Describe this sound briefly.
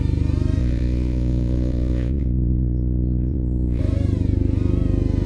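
Small X8 multirotor drone with eight DYS 1306 brushless motors spinning 3-inch-class props in flight, a loud buzzing whine whose pitch wavers up and down constantly as the throttle changes.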